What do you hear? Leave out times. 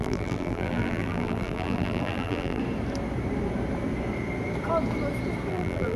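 Steady ambient wash of an indoor boat dark ride, with a continuous high thin tone and a low hum running through it and faint murmured voices.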